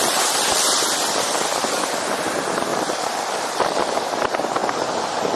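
Steady rushing wind noise. From about three and a half seconds in come crackles and low thumps of gusts buffeting the microphone.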